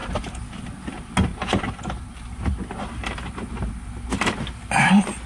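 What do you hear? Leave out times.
Hands and speaker wire rustling, scraping and knocking against plastic dashboard trim as the wire is fished up behind the dash: a run of irregular small clicks and scrapes.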